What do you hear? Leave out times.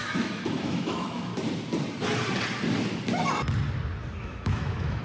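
A basketball dribbled on a hardwood gym floor.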